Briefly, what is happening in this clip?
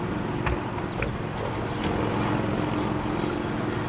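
A boat motor running steadily with an even hum.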